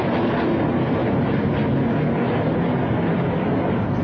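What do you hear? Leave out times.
Jet aircraft engine noise, loud and steady throughout.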